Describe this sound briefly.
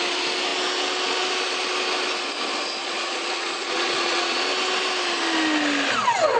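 VEVOR 1800 W benchtop table saw running and ripping through a round log, the motor's pitch sagging slightly as the blade takes load.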